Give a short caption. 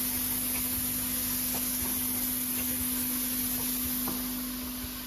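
Bottle filling, plugging and capping machine running: a steady hum and noise with light knocking and clicking from the indexing mechanism.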